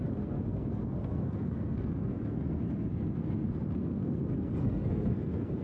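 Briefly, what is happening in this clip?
Steady in-cabin noise of a 2013 Scion FR-S on the move: its flat-four engine running, mixed with tyre, road and wind noise.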